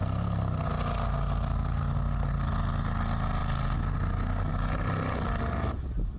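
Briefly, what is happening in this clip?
Lifted Chevy pickup's engine revving high and steady as the truck drives through a mud bog.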